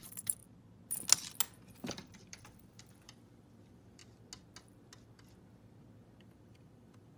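Metal tags on a cat's collar jingling in quick clusters as the cat paws at the window screen, then only scattered single clinks that thin out over the rest of the stretch.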